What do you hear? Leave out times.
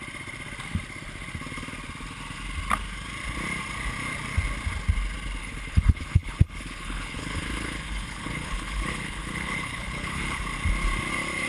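Dirt bike engine running at speed under load on a rough trail.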